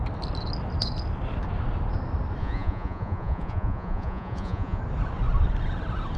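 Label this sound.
cricket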